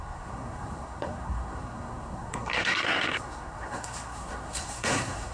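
A rattling clatter lasting under a second, then a single sharp knock about two seconds later.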